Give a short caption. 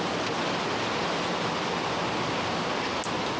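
Steady outdoor background hiss.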